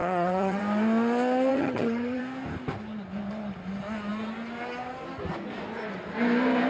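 Peugeot 207 S2000 rally car's four-cylinder engine dropping in pitch as it brakes into a hairpin, then revving up hard out of it, with a few sharp cracks, and fading as the car pulls away. About six seconds in, another rally car's engine comes in loud at high revs.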